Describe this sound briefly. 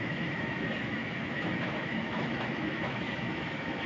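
Restaurant gas wok burner running under a wok of hot oil in which a foil-wrapped pompano is deep-frying.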